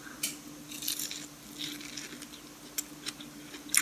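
A person biting into and chewing an ear of grilled sweet corn: faint, irregular crunches of the kernels over a low, steady hum.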